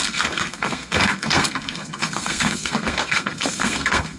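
A run of irregular light knocks and taps, with a few louder ones about one and a half seconds in and again near the end.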